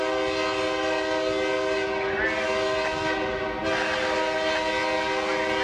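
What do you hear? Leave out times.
Union Pacific diesel locomotive's air horn sounding several notes at once in a long, nearly continuous blast with a few brief dips, as the train approaches.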